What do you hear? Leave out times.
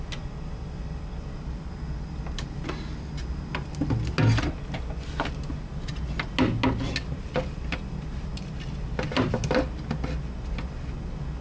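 Scattered, irregular knocks, taps and bumps against a wooden cupboard, some with a dull thud, over a steady low hum.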